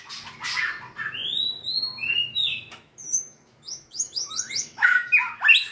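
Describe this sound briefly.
White-rumped shama singing: bursts of rich whistled notes that swoop up and down, mixed with sharp clicks, with short pauses between phrases.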